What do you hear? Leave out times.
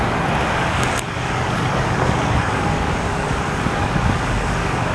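Tow trucks, a flatbed rollback and a wrecker, driving past one after another with cars following, their engines and tyres making steady traffic noise that swells as each vehicle goes by.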